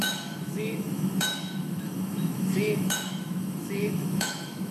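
Four slow hammer blows on a red-hot steel bar held on a cutting hardie in an anvil's hardy hole, cutting a bamboo node into the bar. Each blow rings the anvil, over a steady low hum.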